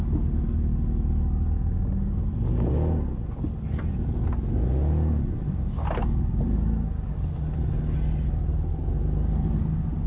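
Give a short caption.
Jeep engine running at low speed while crawling over a sandy dirt trail, heard close to the rear tyre, with a heavy low rumble.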